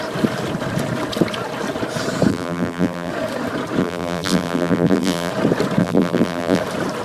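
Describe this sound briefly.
Sea water lapping and splashing around swimmers in irregular small slaps, with wind buffeting the microphone.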